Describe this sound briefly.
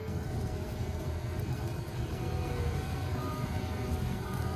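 Harvest machinery engine running steadily with a low rumble and a few steady whining tones.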